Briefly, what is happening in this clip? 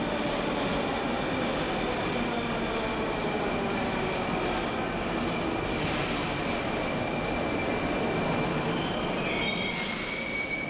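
Moscow Metro trains at the station platform: high-pitched wheel squeal and the whine of traction motors over steady rumble and hiss.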